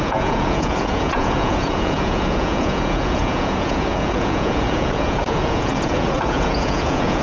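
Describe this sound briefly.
Steady low rumble of a moving vehicle, with a few short clicks and rattles.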